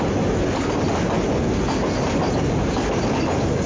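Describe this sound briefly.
Wagons of a long, stone-laden goods train rolling past close by at speed. Their wheels clatter steadily over the rail joints under a continuous rumble.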